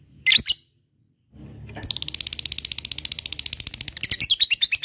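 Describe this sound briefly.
Lovebird chattering in its long, very fast 'ngekek' trill, rapid high notes run together in long runs.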